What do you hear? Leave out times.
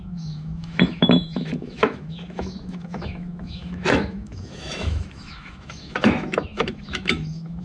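Hand tools clicking and clinking against metal scooter parts in a string of short, irregular knocks, over a low steady hum.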